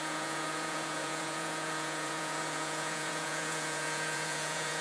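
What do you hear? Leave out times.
Large five-axis CNC router's spindle running with a steady whine while its cutter mills a block of stacked wooden beams, with the hiss of chips being cut.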